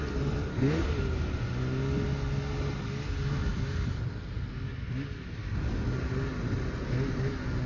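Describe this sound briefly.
A 2016 Polaris RMK 800 snowmobile's two-stroke twin engine revving hard in about five bursts, each climbing quickly to a high steady pitch and dropping back.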